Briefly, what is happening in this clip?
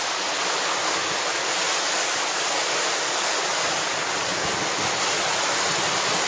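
Sea water splashing and slapping irregularly around a kayak, with wind on the microphone.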